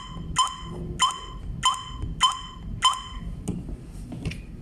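The PG103 alarm host's touch keypad beeping once per key press as a phone number is keyed in: six identical short beeps about 0.6 s apart, then a few faint taps near the end.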